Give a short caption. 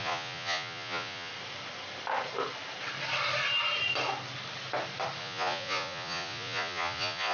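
Slotted steel spoon scraping and knocking against a metal kadai while onions, green chillies and ginger-garlic are stirred in frying oil: irregular clicks and scrapes over a steady sizzle.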